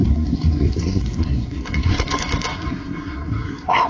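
A dog's paws knocking on a metal agility dog walk as it runs along it, in a few short clusters of knocks over a low rumble.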